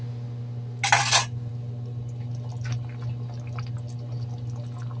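Sweet and sour sauce simmering in a wok, with faint small bubbling pops over a steady low hum. A short, loud burst of noise comes about a second in.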